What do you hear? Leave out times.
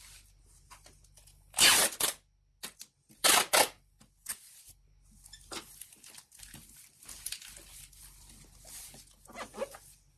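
Clear packing tape pulled off the roll of a handheld tape dispenser and pressed onto a cardboard box.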